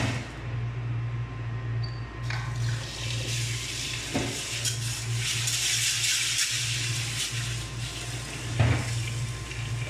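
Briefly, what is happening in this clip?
Tap water running into an aluminium pot of mung beans in a metal sink as the beans are rinsed; the water stops for a while.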